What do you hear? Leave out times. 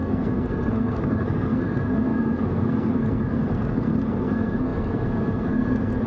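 Steady road noise inside a car cruising at highway speed: tyre roar and engine hum, with a faint steady high whine above it.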